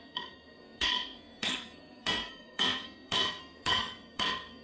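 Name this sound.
hammer on anvil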